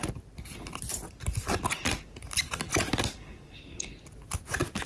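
Trading cards being slid one by one off the front of a hand-held stack, each giving a short, crisp swish or snap, several times over.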